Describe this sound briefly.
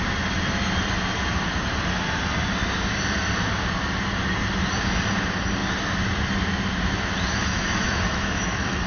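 Electric motor and propeller of a small radio-controlled aerobatic model airplane buzzing steadily, its whine rising and falling again and again as the throttle is worked through hovers and manoeuvres.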